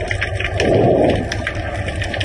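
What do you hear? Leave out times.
Underwater sound picked up by a submerged camera: a steady low rumble of water noise scattered with many sharp clicks and crackles.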